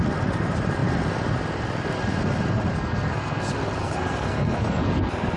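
Wind buffeting the microphone outdoors: a continuous low rumble that swells and fades unevenly.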